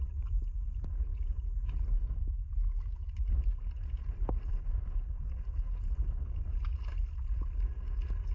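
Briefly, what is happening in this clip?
Wind buffeting the microphone in a steady low rumble, over water lapping and splashing against an outrigger boat's hull on choppy sea.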